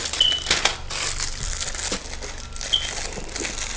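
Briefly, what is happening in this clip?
Clear plastic packaging crinkling and rustling as it is pulled out of a bag and handled, with many small crackles.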